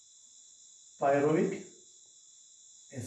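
A man's voice speaking two short phrases, about a second in and again near the end, over a steady, faint high-pitched hiss.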